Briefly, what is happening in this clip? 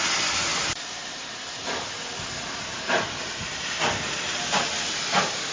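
Standing South Australian Railways 520-class steam locomotive hissing steam steadily.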